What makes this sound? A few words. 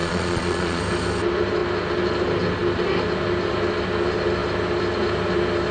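metal lathe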